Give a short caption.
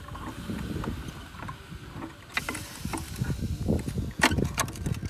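Kick-start lever of a small single-cylinder underbone motorbike worked by hand, its mechanism clicking and knocking at irregular moments while the engine does not run.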